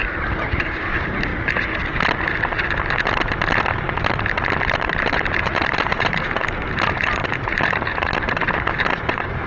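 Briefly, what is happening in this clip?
A steel-frame mountain bike riding over a rough dirt path: continuous tyre and wind noise with frequent rattles and knocks as the bike goes over bumps.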